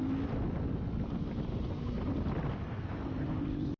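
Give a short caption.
Motorcycle engine running hard, its pitch climbing and dropping several times as the revs change.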